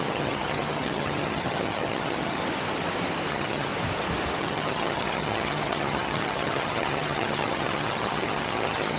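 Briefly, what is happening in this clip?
Steady, even rush of a small rocky stream cascading over stones.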